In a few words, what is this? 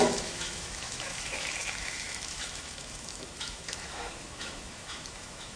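frying pan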